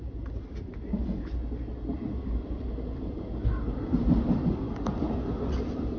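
Running noise heard inside a Casaralta double-deck passenger coach in motion: a steady low rumble of wheels on rail, with scattered light clicks and knocks. It grows a little louder about two thirds of the way through.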